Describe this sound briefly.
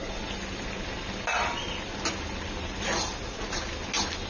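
Vegetables frying in an iron kadai, with a steady low sizzle.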